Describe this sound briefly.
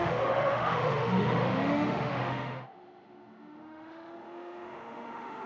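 Engine-swapped BMW E30 drift cars at full throttle, the engines revving up and down through long slides while the rear tyres skid and squeal.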